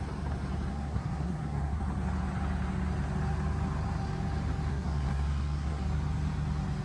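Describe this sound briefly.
Heavy diesel earthmoving machinery running at work, a steady low engine sound.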